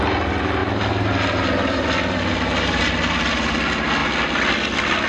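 North American B-25 Mitchell bomber flying past, its twin radial engines and propellers giving a loud, steady drone.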